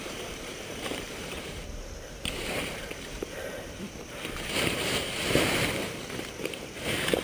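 Rustling and scuffing of a paraglider's nylon canopy and harness as the pilot moves among them on the ground, over a steady wind-like noise on the helmet-camera microphone. There are louder rustles about four and a half to five and a half seconds in and again near the end.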